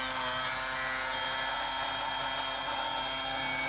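Electric hand blender running steadily in a plastic jug, pureeing chunks of mango, with a constant motor whine.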